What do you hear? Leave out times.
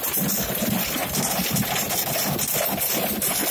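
Hail and rain pelting a car's roof and windscreen, heard from inside the cabin as a dense, continuous clatter of impacts.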